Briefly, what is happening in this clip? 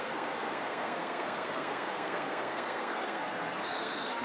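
Steady rush of a mountain stream flowing over rocks.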